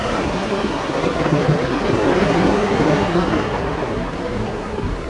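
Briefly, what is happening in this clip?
Sea waves breaking and washing over the boulders of a rock jetty, with wind buffeting the microphone.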